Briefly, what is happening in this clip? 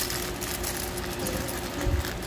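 Aluminium foil crinkling in short, irregular rustles as it is folded and pressed by hand into a parcel, over a faint steady hum.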